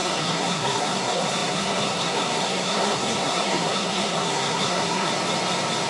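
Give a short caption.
Metal lathe running at a steady speed while a twist drill bores the hole for an M4 screw thread into a spinning brass knob. It is a steady machine hum with several constant tones over a hiss.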